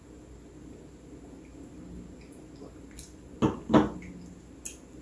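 A wine taster's mouth sounds during a tasting: quiet room tone, then two short soft sounds about three and a half seconds in, one right after the other, and a faint click about a second later.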